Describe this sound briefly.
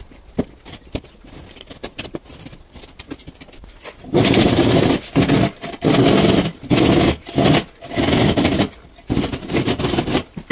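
Utility knife working on plasterboard (drywall).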